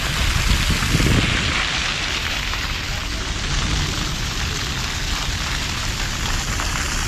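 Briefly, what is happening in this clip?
Steady hiss of falling water: rain on wet paving, with park fountain jets spraying.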